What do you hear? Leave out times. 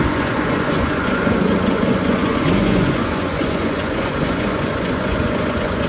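Steady, fairly quiet background rumble of road traffic.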